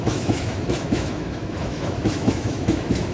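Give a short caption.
Empty railway tank cars rolling past at close range: a steady rumble of wheels on rail, broken again and again by the clickety-clack of wheelsets striking the rail joints.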